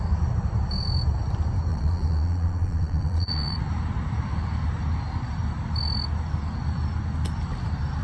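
Outdoor ambience: a steady low rumble, with a short high-pitched chirp repeating about every two and a half seconds.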